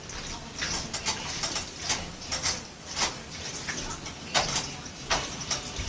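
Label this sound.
spatula stirring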